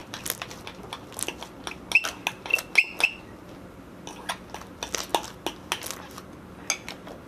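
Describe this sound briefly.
Spoon stirring slime in a bowl, clinking and scraping against the bowl in quick irregular taps.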